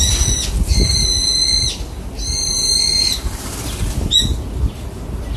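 Brown-eared bulbuls calling: three drawn-out, shrill whistled calls one after another, then a short call about three-quarters of the way through.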